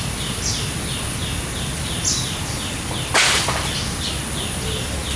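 Outdoor ambience: a steady run of short, high, falling chirps, about three a second, over a steady high whine and low rumble. About three seconds in comes one sudden loud rush of noise, the loudest sound, which dies away within half a second.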